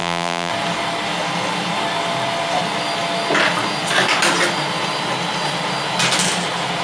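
A 3D printer running a nylon print: a steady fan whir with a faint steady whine. A few short, sharp scratchy clicks come about halfway through, and one more a little later.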